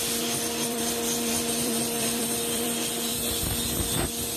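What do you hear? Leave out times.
A grinding machine running steadily: a constant motor hum under the continuous rasping hiss of the wheel grinding.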